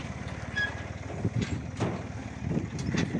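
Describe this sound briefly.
Tractor engine running steadily while its hydraulic bale-loader arm lifts a hay bale and tips it into a steel trailer. Several knocks and thuds come from the arm and the bale landing.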